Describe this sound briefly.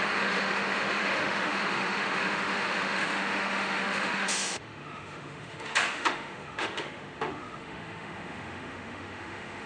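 A fire truck at the station.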